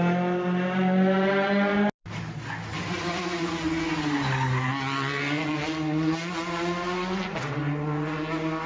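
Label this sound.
rally car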